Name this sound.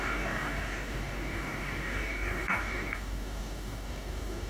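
vape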